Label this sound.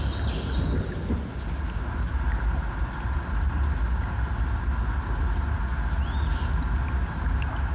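ambient rumble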